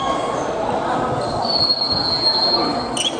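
Sneakers squeaking on a wooden gym floor during badminton rallies, short squeaks early and one long squeal of about a second and a half in the middle, over the general chatter of a busy sports hall.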